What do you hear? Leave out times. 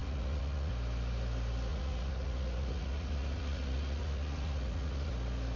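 Diesel engine of a Caterpillar 312B hydraulic excavator running steadily while it digs and swings loads, its pitch shifting a couple of times as the hydraulics load it. A couple of sharp clanks stand out above it.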